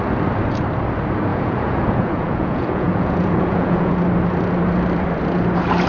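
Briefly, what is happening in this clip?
Twin engines of a 1999 Carver 504 motor yacht running at slow no-wake speed, heard under wind and water rush.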